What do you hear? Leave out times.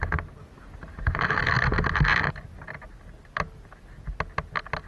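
Workshop handling noises.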